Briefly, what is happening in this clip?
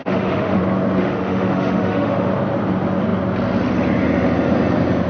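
FV434 armoured repair vehicle driving on its tracks, its Rolls-Royce K60 multi-fuel engine running with a steady drone.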